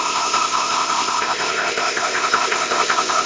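Small portable electric high-pressure air compressor running with a rapid, even pulsing, refilling the air reservoir of a Seneca Double Shot PCP air rifle through its fill hose.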